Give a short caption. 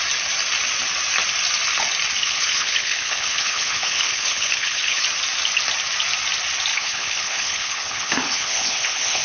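Chopped onions, green chillies and curry leaves sizzling and crackling in hot oil in a steel pot.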